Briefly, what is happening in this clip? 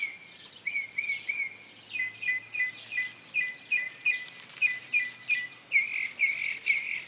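Chorus of small animal calls.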